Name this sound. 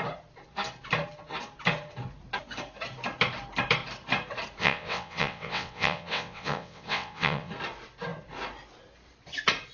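hydraulic press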